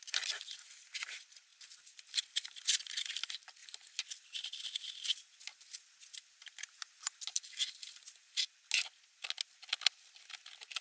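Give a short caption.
Unboxing: packaging crinkling, rustling and tearing.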